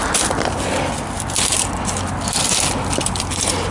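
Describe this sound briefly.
Handling noise: irregular dry crackles, snaps and rustles as hands work among hazel bean poles and old dried stems.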